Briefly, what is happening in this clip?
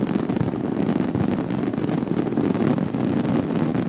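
Fireworks display in a dense, unbroken barrage: many bangs overlapping into one continuous loud din with no pause.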